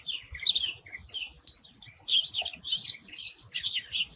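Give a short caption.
Plain prinia calling: rapid runs of sharp ticking notes mixed with chattering, warbled notes.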